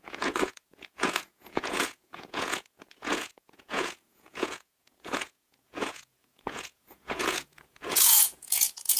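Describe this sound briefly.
Close-up mouth sounds of peanut M&M's candies being chewed.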